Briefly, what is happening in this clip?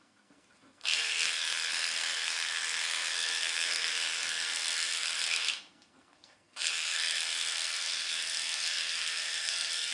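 Cordless electric dog clippers with a number 10 blade buzzing steadily while clipping a poodle's face.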